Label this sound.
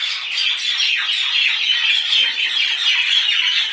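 birds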